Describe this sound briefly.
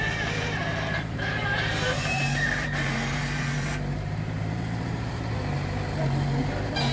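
Mini excavator's diesel engine running, its note stepping up and down as the hydraulics take the load of the log grapple lifting and swinging logs, with a few knocks of logs.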